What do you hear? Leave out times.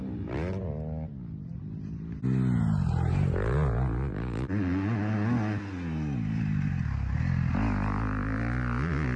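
Dirt bike engines revving up and down again and again as the throttle is worked, in several short clips one after another.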